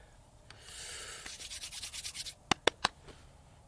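Scratchy rubbing by hand at a fast, even rate for about a second and a half, then three sharp clicks in quick succession.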